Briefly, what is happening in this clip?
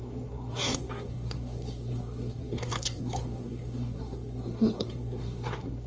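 Close-up eating sounds: chewing, lip smacking and soft wet clicks as saucy seafood boil meat is eaten by hand, over a low steady hum.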